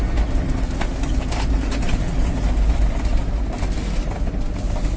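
Motorhome driving along a winding road, heard from inside the cab: a steady low engine and road rumble.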